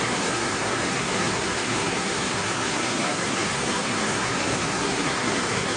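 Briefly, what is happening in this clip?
Large commercial dishwashing machine running: a steady rush of noise over a low hum, with a thin, faint high whine. A couple of faint clicks sound through it.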